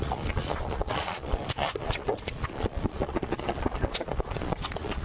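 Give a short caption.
Close-miked eating of soft cream mousse cake from a spoon: wet chewing and lip smacking, a dense run of quick small clicks.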